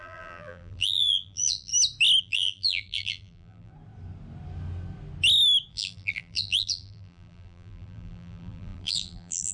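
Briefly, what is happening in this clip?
Orange-headed thrush singing loudly: bouts of rapid, varied whistled notes that slide up and down, in about five runs broken by short pauses.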